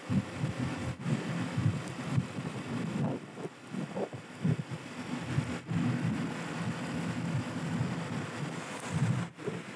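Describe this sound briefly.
Wind buffeting the microphone of a 50cc moped at riding speed, in uneven low gusts, with the small engine and tyre noise running underneath.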